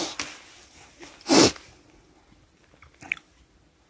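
Close breathy sounds from a person by the microphone: a short breath at the start, a louder sharp sniff about one and a half seconds in, and a faint click a little after three seconds.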